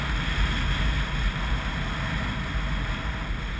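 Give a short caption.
Wind buffeting the microphone of a camera carried down a ski slope, a heavy low rumble, with the hiss of sliding over packed, groomed snow.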